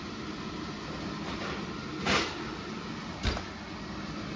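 Two knocks from handling at a gas stove, about a second apart: the first short with a brief scrape, the second a heavy low thud. A steady low hum runs underneath.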